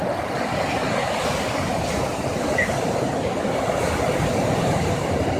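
Sea surf breaking on a sandy beach: a continuous rush of waves.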